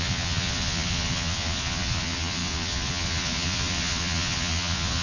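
Slices of pork belly sizzling in a frying pan, a steady hiss with a low hum underneath.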